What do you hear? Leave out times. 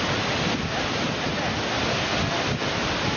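Waterfall cascading over rock slabs.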